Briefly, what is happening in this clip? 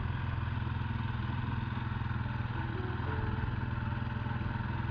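Motorcycle engine running steadily as the bike is ridden at an easy pace.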